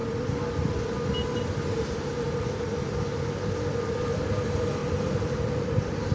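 Ship's engines running: a steady low rumble with a constant hum held at one pitch.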